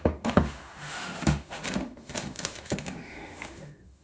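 Irregular clicks, knocks and scraping rattles of hand tools and plastic and metal parts being handled while the mower's engine covers and gas tank are unbolted.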